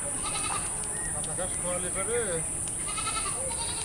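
Goats bleating in a few short, wavering calls, over a steady high-pitched insect drone with occasional bird chirps.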